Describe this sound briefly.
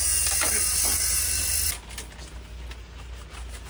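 Handling noise as PVC electrical conduit and a bundle of cables are worked together: a few light plastic clicks and knocks over a steady hiss.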